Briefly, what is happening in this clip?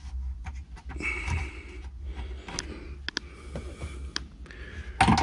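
Ratcheting wrench clicking in repeated runs as an exhaust gas temperature sensor is tightened back into a personal watercraft's exhaust.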